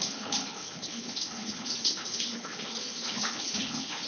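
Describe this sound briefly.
Handheld shower sprayer running, water spraying and splashing onto a wet Shih Tzu's coat during the final rinse.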